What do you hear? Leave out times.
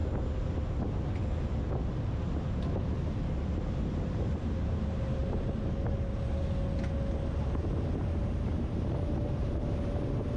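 Passenger ferry under way: a steady rush of engine, water and wind buffeting the microphone, with a faint whine that rises slowly in pitch.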